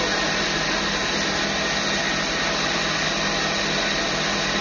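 Wood lathe running steadily with a hand chisel cutting into the spinning wooden workpiece, a continuous hiss of cutting over the machine's even hum.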